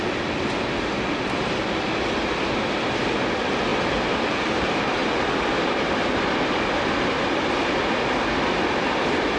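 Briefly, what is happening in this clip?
Long freight train of intermodal wagons hauled by an electric locomotive rolling past, a steady rumble of wheels on rail that grows louder throughout as it nears.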